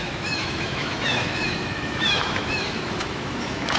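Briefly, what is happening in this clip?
Infant macaques giving short, high, squeaky calls over and over, each call sliding down in pitch.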